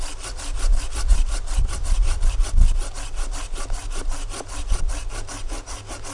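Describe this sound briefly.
Bahco Laplander folding saw cutting through a sweet gum branch with rapid, even back-and-forth strokes. This saw's teeth cut on both the push and the pull.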